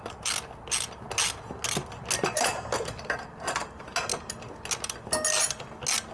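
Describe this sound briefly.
Hand ratchet wrench clicking in short strokes while turning exhaust header bolts.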